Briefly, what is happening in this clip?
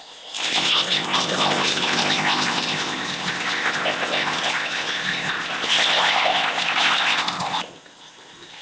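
A run of sharp wooden knocks as planks are split into kindling.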